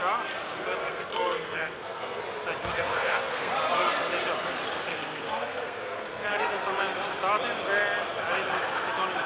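A man speaking over the noise of a large sports hall, with basketballs bouncing on the court in the background and scattered knocks.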